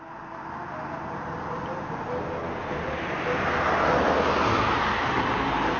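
Road traffic noise: a car's tyres and engine swell steadily as it draws near, loudest about three and a half to four and a half seconds in, then hold.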